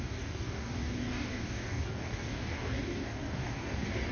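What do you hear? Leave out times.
Loaded coal cars of a freight train rolling past close by.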